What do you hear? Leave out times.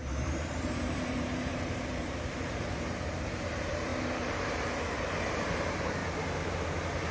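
Diesel engine of a 14. Oktobar TG 120 crawler bulldozer running hard as its blade pushes a heap of soil.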